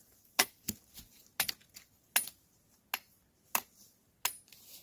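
A large curved knife chopping at a thin wooden stick. There are seven sharp strikes, roughly two-thirds of a second apart, and some carry a brief high metallic ring.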